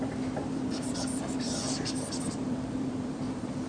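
Plastic stylus tip scratching and tapping across a tablet screen in a cluster of quick strokes from about one to two and a half seconds in, over a steady low electrical hum.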